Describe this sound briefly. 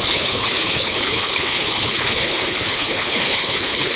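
Small waterfall on a mountain creek, water spilling over rocks into a pool with a steady, unbroken rushing splash.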